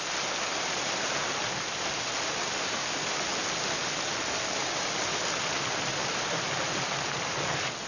Vilnius, Lithuania - Dancing fountain in the middle of a park
A short routine of a programmed dancing fountain, captured with ZOOM H5. The strength of water streams keeps changing in different intervals, and then abruptly stops, leaving us with surrounding park ambience.